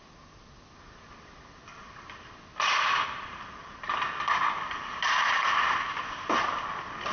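Hockey skate blades scraping and cutting on the ice in rough bursts, starting about two and a half seconds in, with a sharp clack of a stick on the puck about two-thirds of the way through.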